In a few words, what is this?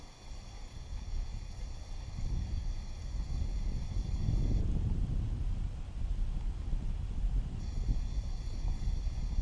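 wind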